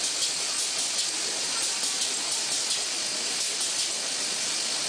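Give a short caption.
QLQ-007 pneumatic slider assembly machine running: a steady hiss of compressed air with a quick, uneven run of light ticks over it as it cycles.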